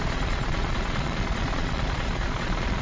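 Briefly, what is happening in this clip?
Isuzu Erga Mio bus's 4HK1 four-cylinder turbo-diesel idling steadily, its pitch and level unchanging.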